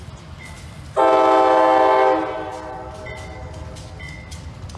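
Air horn of the lead GE B36-7 diesel locomotive sounded in one short blast of about a second, a loud multi-note chord that echoes away briefly after it cuts off.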